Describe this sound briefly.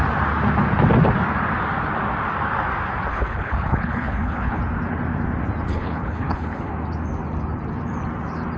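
Road traffic at a railroad crossing.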